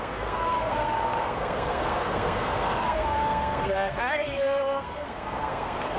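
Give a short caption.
City street traffic noise from cars on a busy road.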